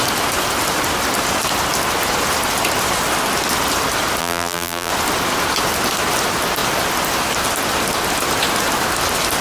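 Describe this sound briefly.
Steady rain falling: a constant, even hiss with scattered sharp ticks of individual drops over it.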